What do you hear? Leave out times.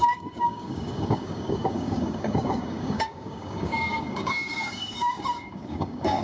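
A 56-metre CAF Urbos low-floor tram rolling slowly past over tram track. Its wheels knock over rail joints and points, and a high squeal comes and goes as it takes the curves.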